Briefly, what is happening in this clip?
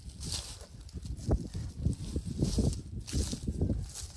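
Wooden folding chairs being picked up, folded and carried, with irregular knocks, clatter and footsteps on a concrete patio.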